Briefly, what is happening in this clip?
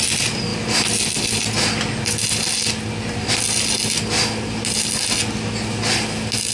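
Stick (shielded metal arc) welding on a steel engine crossmember: the arc crackles and sputters steadily and unevenly.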